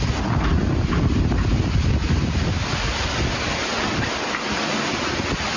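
Hurricane-force wind and heavy rain: gusts buffet the microphone with a deep rumble, which eases about three and a half seconds in, leaving the steady hiss of pouring rain.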